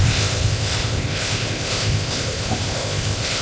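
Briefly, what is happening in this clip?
Grated carrots sizzling steadily in hot ghee in a non-stick kadai while a wooden spatula stirs and scrapes them round the pan, with a low steady hum underneath. This is the light frying of the carrots before they go into the kheer.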